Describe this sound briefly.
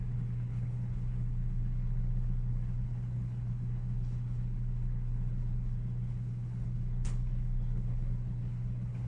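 Steady low hum of room tone with nothing else going on.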